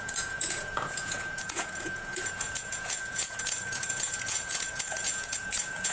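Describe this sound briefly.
Steel spoon scraping and clicking against a stainless-steel mesh strainer as blended corn is pressed through it, with many quick, irregular clicks. This is the straining step that separates the corn pulp from the liquid.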